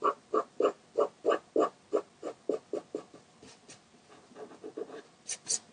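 Soft graphite sketching pencil scratching on paper in quick, even shading strokes, about three to four a second, fading out about three seconds in. Near the end come a few short, sharper swishes of the hand sweeping across the paper.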